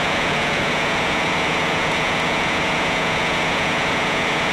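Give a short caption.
Camera drone's electric motors and propellers whining loudly and steadily, heard from the drone's own camera.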